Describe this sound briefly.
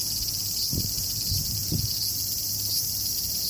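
Large brown cicada (aburazemi) singing a continuous high, sizzling buzz made of very rapid fine pulses.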